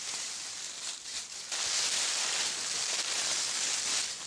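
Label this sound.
footsteps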